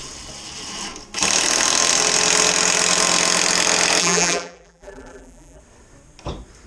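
Cordless drill-driver running in a short burst, then steadily for about three seconds, driving the set screw of a Kee Klamp pipe fitting tight on a steel tube. A few light knocks follow near the end.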